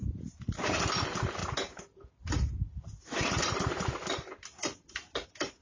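Einhell petrol lawn mower being pull-started: two main pulls of the recoil starter cord, each about a second of the engine turning over without catching, with clicks and rattles between. It is a hard-starting engine that has not caught after many pulls.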